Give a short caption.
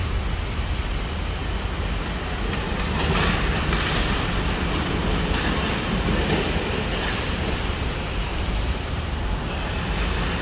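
Jungheinrich electric stand-up reach truck driving across a concrete warehouse floor: a rumble over a steady background hum.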